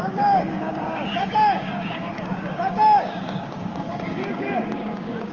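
Men shouting during a football match: short, loud calls about half a second, one and two and a half seconds in, among other scattered shouts over a steady open-stadium background.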